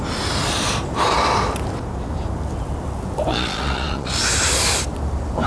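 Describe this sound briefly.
A wounded man's ragged, pained breathing.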